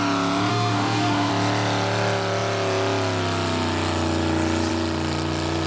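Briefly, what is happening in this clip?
A Ford pickup's engine running flat out as it pulls a weight-transfer sled down a dirt track.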